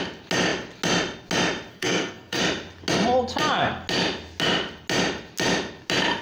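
Hand hammer striking red-hot steel pipe on an anvil, about two blows a second, each ringing briefly. The blows are moderately hard, kept light enough not to collapse the hollow pipe while a taper is forged into it.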